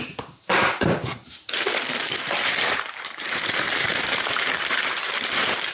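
Plastic packaging crinkling as wrapped parts and bags are handled in a cardboard box, with two sharp knocks about half a second in.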